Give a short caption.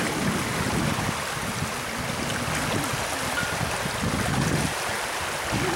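Steady rush of turbulent water in a concrete canal below its gate structure, with wind buffeting the microphone in uneven gusts.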